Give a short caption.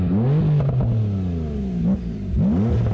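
Porsche 991.2 Turbo S twin-turbo 3.8-litre flat-six with a catless Techart exhaust idling steadily.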